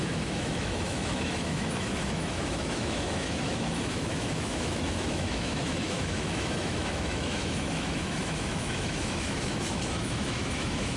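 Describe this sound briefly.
Freight cars of a long mixed freight train rolling past close by: a steady rumble and clatter of steel wheels on the rails.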